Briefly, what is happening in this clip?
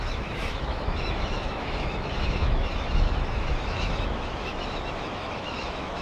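Ocean surf and wind on the microphone.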